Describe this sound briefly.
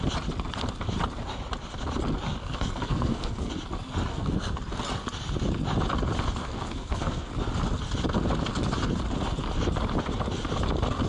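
Wind buffeting the microphone over the rattle and knock of a mountain bike and its tyres riding fast down a rough trail.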